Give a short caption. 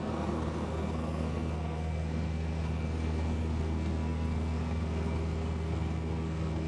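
Light aircraft's piston engine and propeller at full takeoff power through the takeoff roll and climb, heard inside the cabin as a loud, steady drone.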